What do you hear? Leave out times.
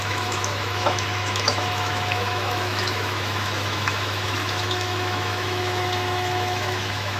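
Raw banana slices deep-frying in hot oil in a kadai: a steady sizzle dotted with small crackles and pops, over a low steady hum.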